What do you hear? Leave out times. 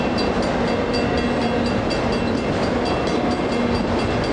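Freight train cars rolling through a grade crossing with a steady rumble of wheels on rail. A single WCH mechanical crossing bell rings rapidly and steadily over it; the other bell at the crossing has died.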